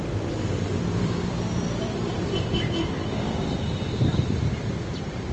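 Steady low engine rumble of urban motor traffic, with faint high squeaks near the middle.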